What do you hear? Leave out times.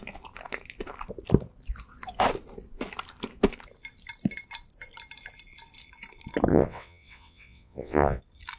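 Close-miked chewing, biting and wet mouth sounds of someone eating ice cream cake.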